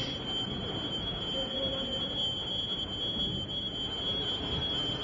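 A steady high-pitched tone held over a low rumble, stopping near the end.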